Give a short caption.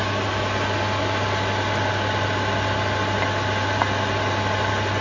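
A steady low hum with a hiss over it while vegetables are stirred into a pan of simmering broth on a gas stove.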